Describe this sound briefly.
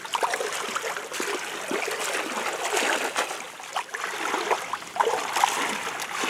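Shallow stream water splashing and sloshing in irregular small splashes as a woven basket fish trap is worked and lifted through it.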